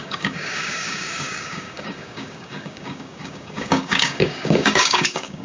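A screwdriver backing out a screw and a metal instrument case being worked off its chassis: a soft scraping hiss first, then a cluster of sharp metallic clinks about three and a half seconds in.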